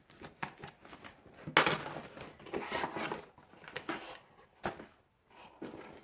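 Package being opened by hand: packaging crinkling and rustling in irregular bursts with scattered clicks, the loudest crackle about one and a half seconds in.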